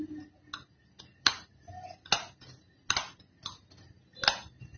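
Metal spoon clinking and scraping against a ceramic bowl while mixing a dry, crumbly rasmalai ball dough of powdered mix, egg and cooking oil: a string of sharp clicks at uneven intervals.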